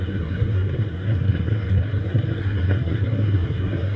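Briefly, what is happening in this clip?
Car driving slowly over an ice- and slush-covered road: a steady low rumble of engine and tyre noise, with faint steady whining tones above it.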